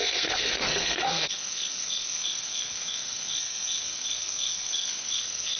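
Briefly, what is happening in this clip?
Night insects.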